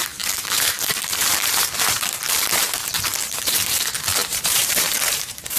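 Clear plastic shrink wrap being torn open and peeled off by hand, crinkling in a dense, irregular run of crackles that starts suddenly.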